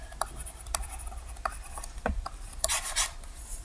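Stylus writing on a tablet: faint scratches and light taps of the nib as a word is written and underlined.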